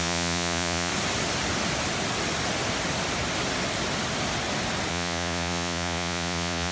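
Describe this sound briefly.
Wachirathan Waterfall in heavy rainy-season flow: loud, steady rushing of white water pouring over rock cascades.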